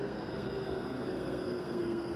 Soundscapes > Urban
voice 3 17-11-2025 tram
Tram, TramInTampere